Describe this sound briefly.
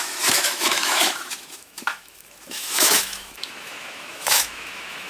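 Wet concrete being scooped and dropped into a wooden lintel formwork.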